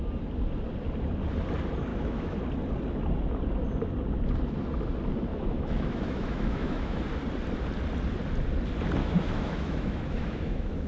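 Steady rushing of wind and surf, with a low rumble of wind on the microphone, swelling slightly now and then.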